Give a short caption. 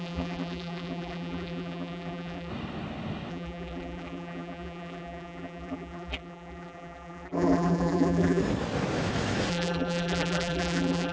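TGV high-speed trains passing at speed.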